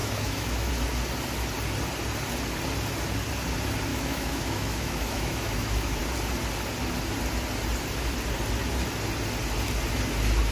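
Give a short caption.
Heavy rain pouring down, a steady, even hiss with a low rumble beneath it.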